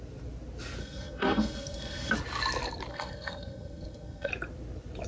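A glass is set down with a sharp knock on a wooden table about one and a half seconds in. Quieter drinking sounds and small clicks follow, fitting a glass of chaser over ice being sipped.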